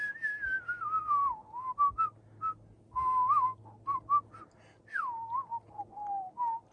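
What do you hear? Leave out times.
A person whistling a wandering tune of gliding notes in short phrases with breaks between them. It opens with a brief, high upward swoop and a few low thumps.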